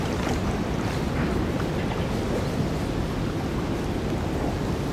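Steady wash of water and light rain around a small pontoon boat on floodwater, with a few faint taps.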